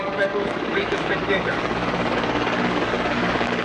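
A formation of Mi-17 military helicopters flying past, their rotors and engines making a steady, continuous drone.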